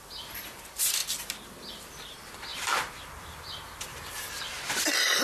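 Workbench handling sounds: a light click, then a sharp knock about halfway through. Near the end comes a short, loud rip of a paper towel being torn off its roll.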